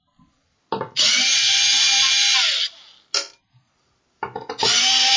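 Cordless drill-driver backing screws out of a metal ECU case in two runs of about a second and a half each. Each run winds down with a falling whine. A sharp click comes between the two runs.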